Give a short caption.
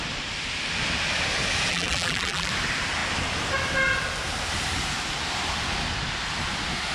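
Road traffic passing close by, with engine rumble and tyre noise swelling as vehicles go past.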